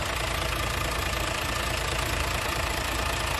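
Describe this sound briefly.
Scania R tractor unit's diesel engine idling steadily, heard close up in the open engine bay.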